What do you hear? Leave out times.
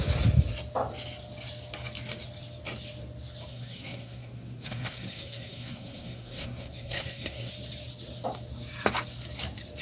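Corrugated cardboard pieces being handled, slid and rubbed against each other.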